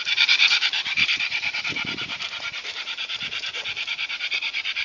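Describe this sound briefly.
LGB Stainz G-scale model locomotive running on garden track.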